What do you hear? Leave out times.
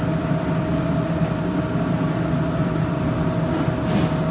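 Steady mechanical hum of a commercial kitchen's gas range and ventilation, holding one constant tone.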